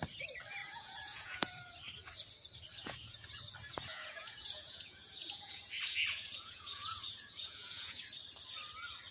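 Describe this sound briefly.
A chorus of many small birds chirping and calling at once, in a mix of short chirps and whistled notes.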